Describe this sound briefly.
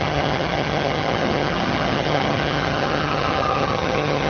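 Aircraft engines running.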